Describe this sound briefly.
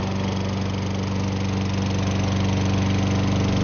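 Toro Recycler Personal Pace mower's Tecumseh 6.5 HP single-cylinder engine running steadily at constant speed, with no revving or stalling.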